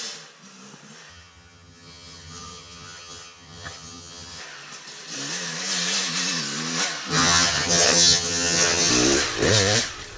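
Yamaha YZ250 two-stroke dirt bike revving up and down, faint and growing louder at first, then loud and close from about seven seconds in, with sharp rev bursts as it climbs over a log.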